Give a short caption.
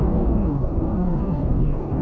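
Steady low rumble of a car's engine and tyres at road speed on asphalt, heard from inside the cabin.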